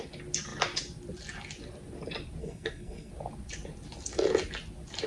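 Biting and chewing boiled corn on the cob: close, wet mouth sounds with many quick, irregular clicks and pops as kernels are stripped from the cob.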